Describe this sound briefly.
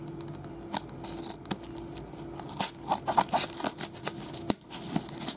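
Scissors cutting along the taped seam of a corrugated cardboard box, with the cardboard scraping and being handled.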